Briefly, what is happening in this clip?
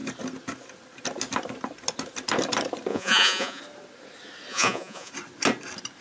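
Handling noises as the finned cylinder of a Motobécane AV89 moped engine is slid down over the piston and its hand-compressed rings onto the crankcase studs.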